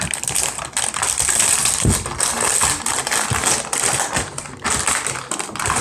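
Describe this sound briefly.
Small plastic acrylic paint bottles being handled and pulled from their cardboard box.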